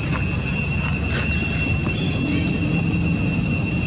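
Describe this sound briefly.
Steady, unbroken high-pitched insect drone over a low outdoor rumble, with a few faint clicks.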